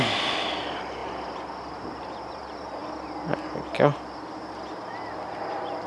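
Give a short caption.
Crickets chirping in a steady high drone.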